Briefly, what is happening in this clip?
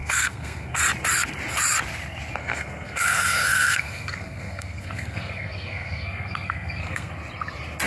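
Garden hose spray nozzle squirting in repeated bursts, the water jet hissing on and off.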